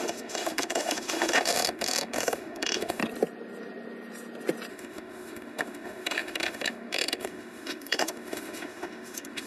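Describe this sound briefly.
Coarse dishwasher salt granules being scraped and poked through a plastic funnel into a dishwasher's salt reservoir with a utensil: gritty scraping with irregular sharp clicks and taps.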